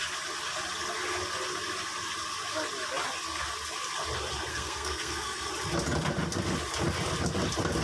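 Steady rushing hiss of a gas range with a wok of chili crab sauce on the heat; from about five and a half seconds in, a spatula knocks and scrapes as the crab is stirred in the wok.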